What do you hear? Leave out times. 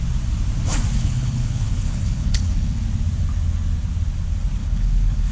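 Continuous low rumble.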